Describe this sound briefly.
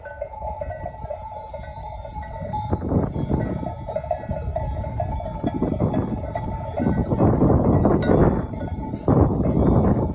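Bells on a walking flock of sheep jangling continuously, a steady clinking that never stops.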